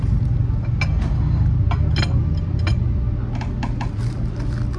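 A few light clicks and taps over a steady low room hum, then a short run of crisp crunches about four seconds in as the fried crust of a samosa is bitten.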